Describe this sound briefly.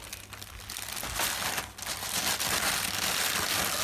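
A clear plastic bag crinkling and rustling as it is handled and opened.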